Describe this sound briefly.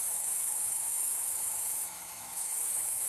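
Work Sharp belt knife sharpener running at its lowest speed, its fine abrasive belt grinding a steel knife edge in a steady hiss over the motor's hum.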